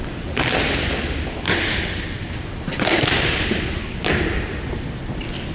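Drill boots stamping on a hard gym floor during parade drill, five sharp stamps ringing in the large hall, roughly a second apart with two close together near the middle.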